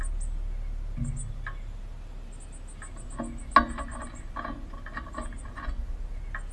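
About three and a half seconds in, a sharp knock, followed by a couple of seconds of clicks and flutter as an adult male northern cardinal takes off from a wooden platform feeder and lands on the metal perch. High, rapid chirping comes in short runs throughout, over a low rumble that fades.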